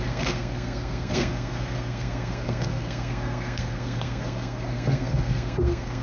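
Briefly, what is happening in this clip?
A fish knife working through a headless grey mullet on a paper-towel-covered cutting board, giving scattered sharp clicks and knocks of the blade, over a steady low hum.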